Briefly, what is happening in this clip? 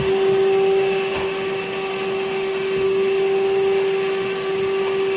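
Henry canister vacuum cleaner running steadily.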